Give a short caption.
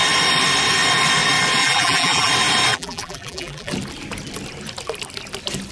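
Small DC motor of a toy drilling rig running with a steady whine and hiss as its bit bores into wet sand.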